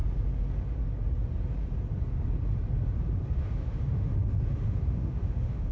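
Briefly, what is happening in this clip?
Road and engine noise of a moving car heard from inside the cabin: a steady low rumble.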